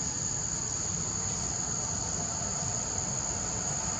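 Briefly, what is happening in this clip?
Insects droning in one steady, continuous high-pitched tone, with a low rumble underneath.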